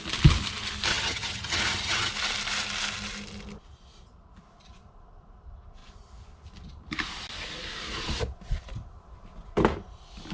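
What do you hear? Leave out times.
Clear plastic shrink-wrap being torn and peeled off a cardboard product box.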